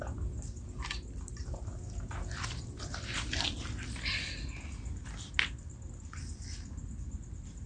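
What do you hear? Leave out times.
Firewood crackling faintly in a metal brazier.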